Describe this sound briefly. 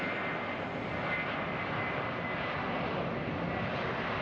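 Airbus A330-200's twin turbofan engines at takeoff thrust during the takeoff roll: a steady jet rumble with a high whine held near one pitch, growing gradually louder.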